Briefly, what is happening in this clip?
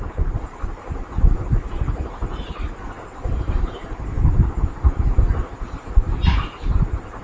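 Low, uneven rumble of air buffeting the microphone, rising and falling irregularly throughout.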